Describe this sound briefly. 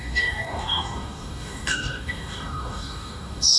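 Wind chimes ringing.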